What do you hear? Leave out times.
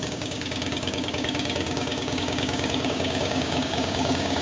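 Harley-Davidson FXS Blackline's air-cooled V-twin engine idling steadily.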